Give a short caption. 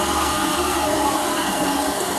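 Work Zone 350-watt 8-inch benchtop bandsaw's motor and blade running with no load on its first start-up, a steady hum and whirr.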